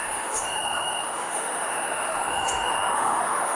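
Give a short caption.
Crickets chirping on a summer night.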